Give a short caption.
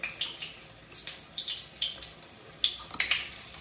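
Batter-coated sandwich pakoras deep-frying in hot oil.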